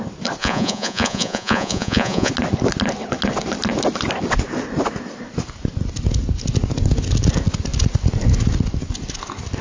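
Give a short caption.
Close-miked ASMR mouth and hand sounds: a dense, irregular patter of soft wet clicks and crackles as fingers move near the microphone, with brief quieter spells.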